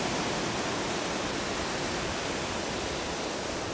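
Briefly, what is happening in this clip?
Steady rushing noise of ocean surf, swelling and easing slowly.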